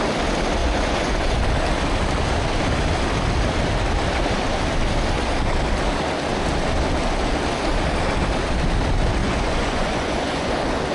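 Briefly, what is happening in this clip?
Steady rush of flowing stream water.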